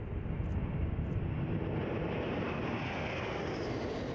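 Jet engines of a four-engine Boeing 747 at take-off power as it lifts off: a steady jet roar with a high whine that swells past the midpoint.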